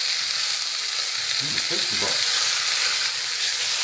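Beef steak sizzling in a hot stainless steel frying pan: a steady frying hiss.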